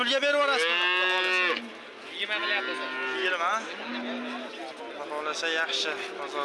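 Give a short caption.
Cattle mooing.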